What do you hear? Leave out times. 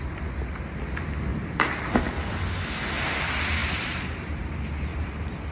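Steady low rumble of highway traffic and wind on the microphone.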